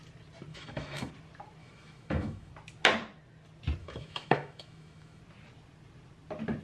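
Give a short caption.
Bottles and small items knocking and clunking against the wooden shelves of a pull-out under-sink rack as they are taken out.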